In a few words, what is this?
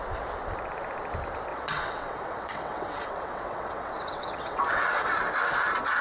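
hand saw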